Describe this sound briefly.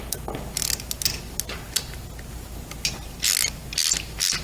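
Ratchet wrench clicking as the Allen bolts of a front sprocket retaining collar are tightened.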